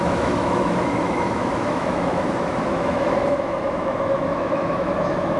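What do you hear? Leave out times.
MTR Kwun Tong Line electric train pulling out of an underground station and accelerating.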